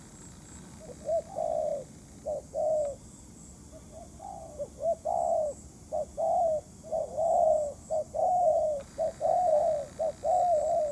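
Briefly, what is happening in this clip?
Spotted dove cooing.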